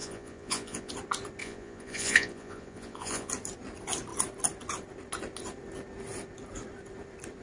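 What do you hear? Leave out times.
Crisp potato chips crunched and chewed close to the microphone, in irregular sharp crackles, over a faint steady hum.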